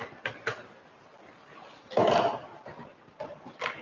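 Plastic water bottle being handled: a few light clicks and knocks, with one louder handling sound about two seconds in.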